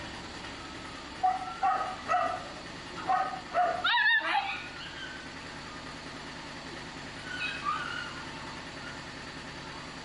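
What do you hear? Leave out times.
Mastiff puppies yipping and barking in short, high-pitched calls that come in clusters.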